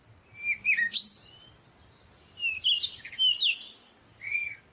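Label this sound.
bird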